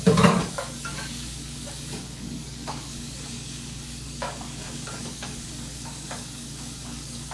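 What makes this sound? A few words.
frying bacon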